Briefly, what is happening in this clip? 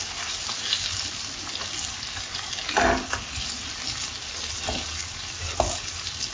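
Masala-coated sardines sizzling and crackling in shallow oil in a nonstick frying pan over low heat, both sides nearly cooked.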